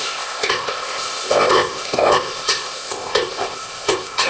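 A steel spoon scraping and knocking against the inside of an aluminium pressure cooker, about twice a second, while onions and tomatoes sauté in oil. A steady sizzle runs underneath.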